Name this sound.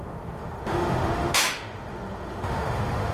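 air rifle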